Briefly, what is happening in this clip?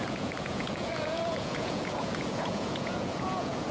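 Ocean surf breaking and washing at the shoreline, with wind on the microphone, under people calling out and cheering in long held shouts.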